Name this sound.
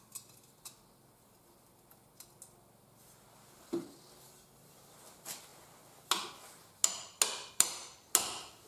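metalworking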